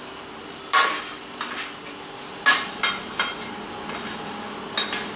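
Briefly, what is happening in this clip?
Metal spoon clinking and scraping against a stainless steel frying pan while sauce is spooned out of it, several sharp clinks.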